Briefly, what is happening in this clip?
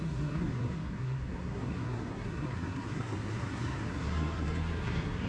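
Street traffic: motorcycle and other vehicle engines running and passing close, over a steady low rumble.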